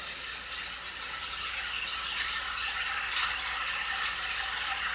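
Steak sizzling on a George Foreman contact grill: a steady hiss, with a few faint light clicks.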